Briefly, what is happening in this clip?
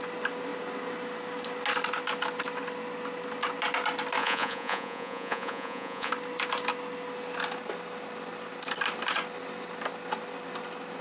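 Rizum Z15 mechanical keyboard with clicky blue switches being typed on: a couple of single keystrokes.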